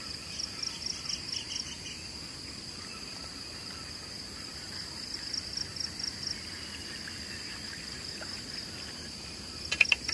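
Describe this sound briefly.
Insects chirping steadily in the grass.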